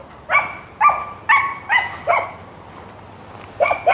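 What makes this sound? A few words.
dog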